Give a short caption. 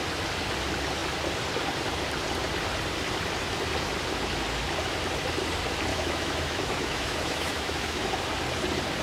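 Small forest creek flowing steadily, a constant rushing and trickling of water.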